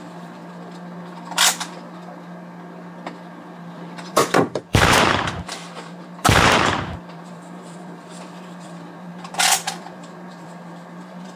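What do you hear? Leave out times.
Gunshots in an irregular series of single shots, each a sharp crack with a short echoing tail.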